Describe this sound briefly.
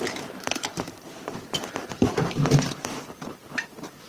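Close handling noise: scattered small clicks and knocks.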